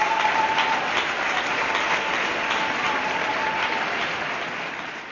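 Audience applauding: a dense patter of clapping, with a thin steady tone running under it until about four seconds in. The applause fades out just before the end.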